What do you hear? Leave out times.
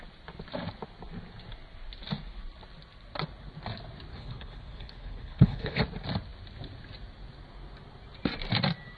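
Emus pecking and scooping mixed grain and pellets from a metal feed trough.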